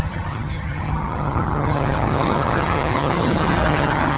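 A passing vehicle: a rushing hiss with a low rumble that swells over a few seconds, loudest near the end.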